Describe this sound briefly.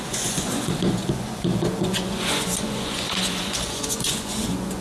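A white lining strip being peeled and slid off the side of a set chocolate ganache slab: soft rubbing and crinkling of the strip, with a few light knocks and taps.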